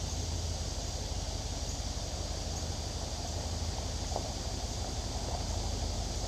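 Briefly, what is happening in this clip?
Ford Econoline camper van driving slowly toward the listener over a dirt road, a low engine rumble growing slightly louder, over a steady high drone of insects.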